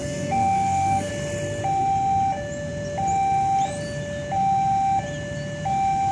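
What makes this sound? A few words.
crossing alarm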